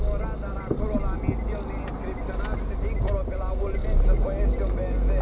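A voice talking, not clear enough to make out, over the steady low rumble of a car heard from inside its cabin. There are three faint clicks evenly spaced near the middle.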